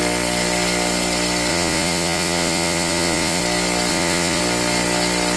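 Bench grinder motor running steadily, a constant hum with no change in speed or load.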